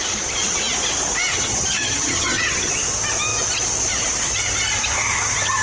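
A feeding flock of green pigeons and grey pigeons calling, a dense chatter of many short overlapping whistled and chirped notes. Low wavering notes sound in the first half, and a steady high hiss runs underneath.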